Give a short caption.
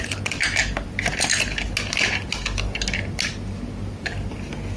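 Toy cars and their plastic and cardboard packaging being handled.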